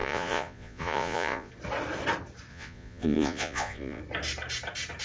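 A bristle paddle brush dragged through tangled hair in repeated strokes, a faint scratchy rustle every half second or so, with a light knock about three seconds in.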